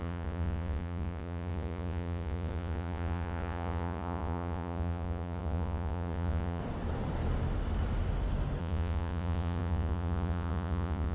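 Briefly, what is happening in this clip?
City road traffic heard from a bicycle: cars running close alongside and passing, over a steady low rumble.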